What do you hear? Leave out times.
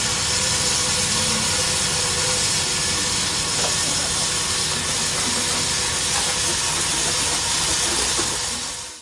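Water spraying hard from a hose spray wand onto a boat and its trailer.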